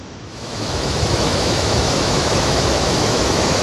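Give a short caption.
Waterfall on a river.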